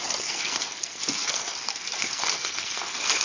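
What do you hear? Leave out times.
Dense, continuous splashing and sloshing of water from a netful of fish thrashing in shallow water.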